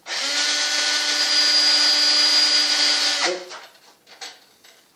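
Power drill running in one steady burst of about three seconds, spinning a threaded rod down through the helix layers, then stopping about three and a half seconds in. A few faint clicks of handling follow.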